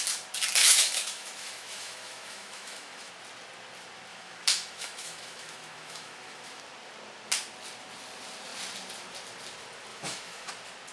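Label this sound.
bubble wrap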